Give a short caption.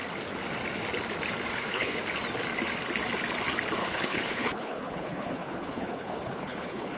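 Water running and trickling steadily, a continuous rushing hiss.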